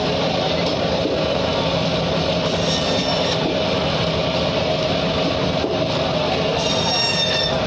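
Electric band saw (fish bone saw) running steadily as its blade cuts crosswise through a whole tuna. Twice, about three and seven seconds in, a brief shrill metallic squeal rises as the blade passes through the fish's backbone.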